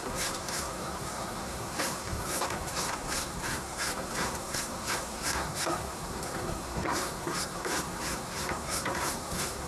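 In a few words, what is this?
pastry brush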